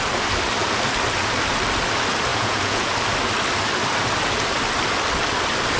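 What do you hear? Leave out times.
Rushing water of a rocky mountain stream and waterfall, a steady roar that jumps abruptly in level and tone a few times, with brief dropouts. Through the louder middle part there is extra low, uneven rumble of wind on the microphone.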